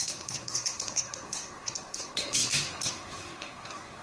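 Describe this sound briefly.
Clear plastic magnetic fidget slider with ball-bearing pushers being slid and snapped by hand: irregular sharp plastic clicks and clacks, some much louder than others.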